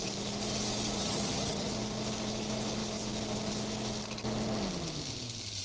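An electric appliance motor hums steadily, then slows and drops in pitch about four and a half seconds in as it winds down. A faint hiss of vegetables frying in the pan runs underneath.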